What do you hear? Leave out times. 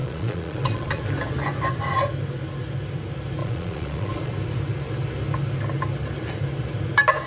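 Metal spatula scraping and knocking against a nonstick frying pan as slices of bread are turned, with a few sharp clicks.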